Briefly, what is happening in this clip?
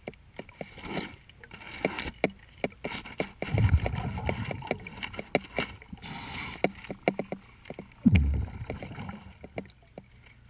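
Scuba diver breathing through a regulator underwater.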